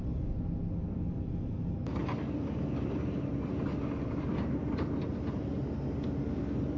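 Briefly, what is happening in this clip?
Takeuchi TB2150 excavator running steadily under work.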